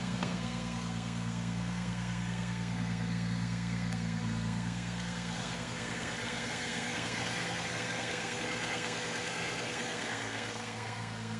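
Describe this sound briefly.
Nissan GT-R's 3.8-litre twin-turbo V6 idling steadily.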